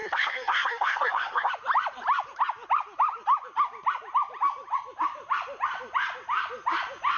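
A fast, even run of high yelping animal calls, about four a second, each call rising and then falling in pitch.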